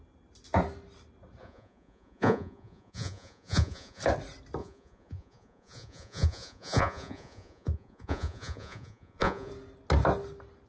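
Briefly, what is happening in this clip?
A meat cleaver chopping through raw lamb ribs on a wooden cutting board.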